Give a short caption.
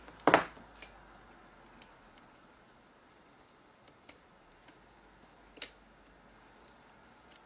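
A few small, sharp clicks and taps of a screwdriver and small metal and plastic parts on a camcorder tape deck being taken apart.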